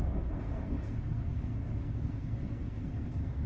From compartment, arrival in station, people embarking and departure
Capturé du compartiment. Arrivée en gare, voix de passagers et départ